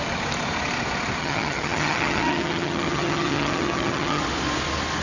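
Steady road traffic on a busy city street: cars and taxis driving past, with one passing vehicle's engine hum standing out in the middle.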